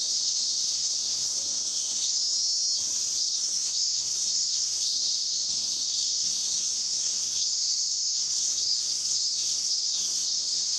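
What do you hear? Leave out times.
Robust cicada (minminzemi, Hyalessa maculaticollis) singing.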